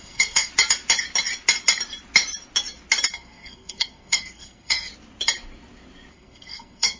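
Metal fork scraping and clinking against a ceramic plate while beaten eggs are pushed off it into a frying pan: a fast, irregular run of sharp clinks that thins out around five and a half seconds in, then picks up again near the end.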